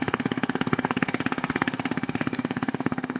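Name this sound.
engine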